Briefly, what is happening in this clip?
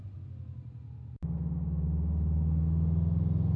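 2018 Subaru STI's turbocharged 2.5-litre flat-four.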